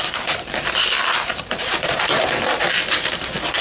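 Latex twisting balloons being handled, twisted and pulled against each other: a dense run of rubbing squeaks and crackles.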